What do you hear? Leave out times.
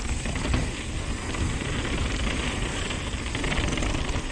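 Nukeproof Dissent 290 RS downhill mountain bike descending a dirt trail at speed: a steady rush of wind on the microphone and tyres on dirt, with frequent knocks and rattles from the bike over bumps.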